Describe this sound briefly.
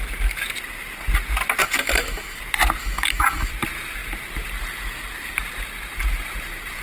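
Fast river water rushing and splashing around a whitewater kayak, with low thumps on the boat-mounted camera throughout.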